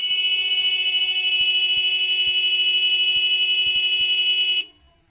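A loud, steady buzzing alarm-like tone held for nearly five seconds, then cut off sharply.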